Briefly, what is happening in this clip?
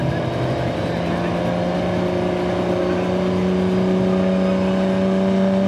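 Dodge Ram's Cummins turbodiesel under full load pulling a sled.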